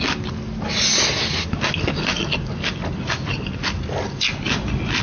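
Close-miked eating sounds: a mouthful of rice and raw vegetables being chewed, with many wet clicks and crunches and a short hiss about half a second in. A faint steady hum lies underneath.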